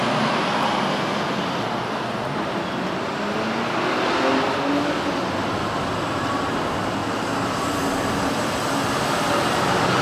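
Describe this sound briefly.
Road traffic on a city street.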